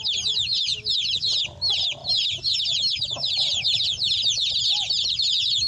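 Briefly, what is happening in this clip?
A flock of birds chirping without pause.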